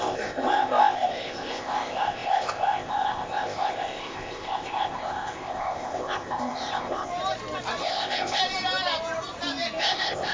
Av H. Colegio Militar, Bosque de Chapultepec I Secc, Ciudad de México, CDMX, México - Vendedores del Bosque de Chapultepec
Caminata entre los puestos del Bosque de Chapultepec, justo afuera del zoológico. Domingo 15hrs.
Ciudad de México, CDMX, Mexico, 29 July, 15:00